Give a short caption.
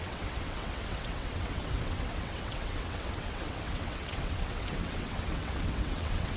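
Steady rain falling.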